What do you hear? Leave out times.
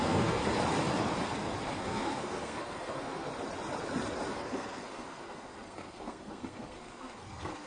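Sea waves breaking and surging against a rocky shore: a continuous rush of surf and foaming water.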